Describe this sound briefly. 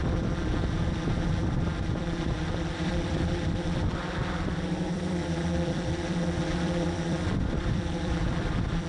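Multirotor drone's electric motors and propellers whining steadily at a constant pitch.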